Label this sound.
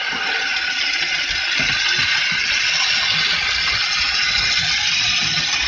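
model train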